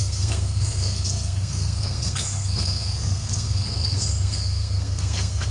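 Forest ambience: short high bird chirps and insect calls, a few faint clicks, over a steady low rumble.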